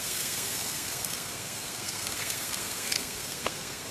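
A steady hiss with a few faint ticks scattered through it, mostly in its second half.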